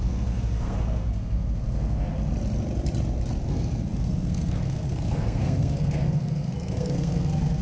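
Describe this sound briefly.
Engines idling on a car ferry's vehicle deck.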